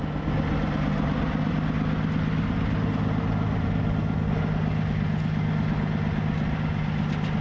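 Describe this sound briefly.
Semi truck's diesel engine idling.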